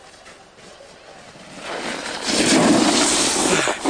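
Snowboard skidding across snow as the rider slides to a stop: a scraping hiss that starts about halfway through, swells quickly and stays loud to the end.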